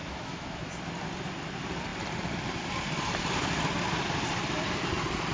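Several quarter midget race cars' small engines running at racing speed as the pack passes through the turn, growing louder about halfway through as the cars come close by.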